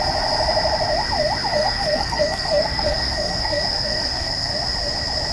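Ambulance siren sounding a fast yelp, quick up-and-down sweeps about three times a second that start about a second in after a steadier wail. The ambulance is asking traffic to let it through.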